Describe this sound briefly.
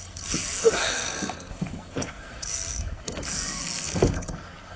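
Water lapping and slapping against a plastic kayak hull, with knocks and short rattling bursts from a fishing rod and reel being worked while a fish is played on light line.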